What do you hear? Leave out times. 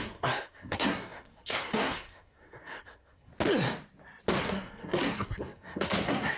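Watermelons being smashed with a hammer: a quick, uneven series of heavy wet thunks, about a dozen blows, as the rinds burst.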